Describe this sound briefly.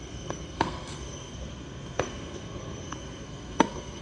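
Tennis rally on a hard court.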